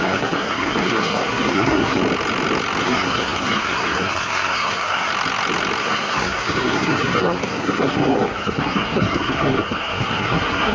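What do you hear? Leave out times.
6.0L V8 turbo-diesel engine of a 2005 Ford F-350 Super Duty idling steadily, with a few shifts in its sound along the way.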